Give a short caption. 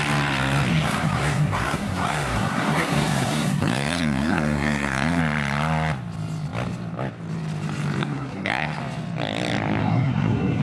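Racing quad bike engines revving up and down over and over as the quads accelerate out of and brake into dirt-track corners, their pitch rising and falling.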